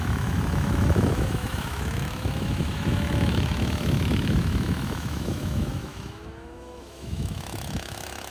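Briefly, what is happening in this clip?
Home-built tracked snowmobile's engine running as the machine drives across the snow, its pitch rising and falling with the throttle.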